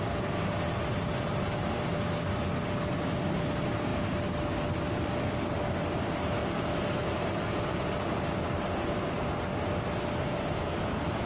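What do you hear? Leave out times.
Steady running noise of a jet airliner on the wet apron, with a constant thin whine held throughout, over the hiss of rain.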